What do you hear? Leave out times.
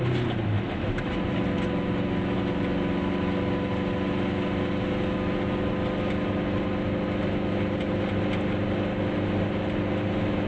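Goggomobil's small air-cooled two-stroke twin-cylinder engine heard from inside the cabin, pulling away and accelerating through the gears.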